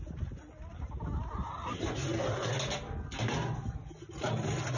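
Pellet feed being scooped out of a metal feed bin into a metal bowl: a series of sharp metallic clatters and knocks mixed with the rattle of pellets.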